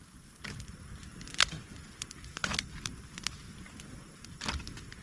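Freshly lit wood fire crackling: a few irregular sharp pops and snaps, the loudest about one and a half seconds in.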